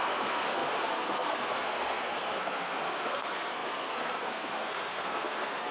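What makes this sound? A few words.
stream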